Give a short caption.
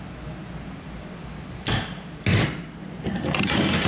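Pliers put down on a cluttered workbench.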